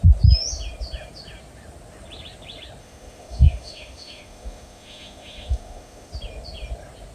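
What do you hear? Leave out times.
Small songbirds singing, a run of short repeated phrases of a few quick high chirps each, over a faint steady hum. Irregular short low thumps come and go.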